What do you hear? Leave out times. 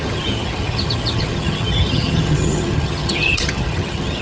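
Small birds chirping on and off, with short calls and quick down-slurred notes, over a low rumble of outdoor ambience, broken by a few scattered sharp crackles and snaps.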